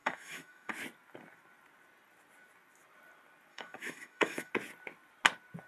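Hands handling a leather knife sheath and a cloth rubbing over it as excess leather conditioner is wiped off: scattered short rubs and taps, a cluster about three and a half seconds in, and one sharp click near the end.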